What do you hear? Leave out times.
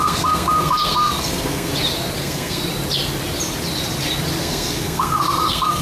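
Zebra dove (perkutut) giving its rapid staccato trilled coo.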